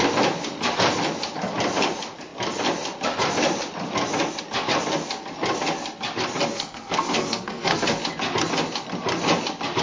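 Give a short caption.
1903 40 hp Union stationary gas engine running, with a fast, regular mechanical clatter of clicks.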